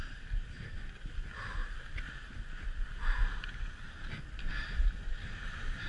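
Skis sliding and carving on groomed snow, heard from a chest-mounted camera: a steady rushing hiss that swells every second or two as the edges scrape through the turns, over a low rumble of wind on the microphone.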